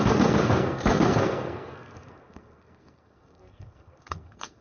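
Two rapid bursts of automatic gunfire at close range, the first of about eight shots and the second of four or five, echoing away over about a second. Two fainter sharp cracks follow near the end.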